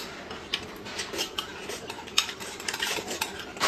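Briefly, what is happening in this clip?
Spoon clinking and scraping against a glass bowl while eating from it, in many light, irregular clinks.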